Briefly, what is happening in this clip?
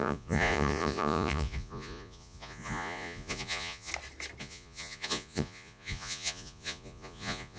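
Scattered clicks, knocks and rustling of hands working at a car's steering wheel, handling the driver's airbag module and its plastic trim.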